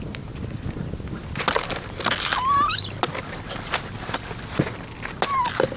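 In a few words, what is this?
pouring water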